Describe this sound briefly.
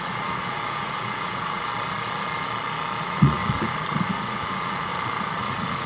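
Miniature twin-cylinder single-acting steam engine, fed by a small alcohol-fired brass-tube boiler, running steadily with an even sound.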